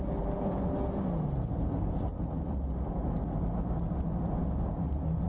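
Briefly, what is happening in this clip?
Mazda MX-5 race car's four-cylinder engine heard from inside the cabin, accelerating hard: its pitch climbs and falls back several times as it is driven through gears and corners.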